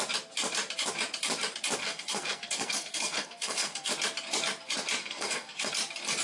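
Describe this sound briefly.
Everlast leather speed bag being punched continuously, a rapid, even rattle of strikes as the bag rebounds on its swivel.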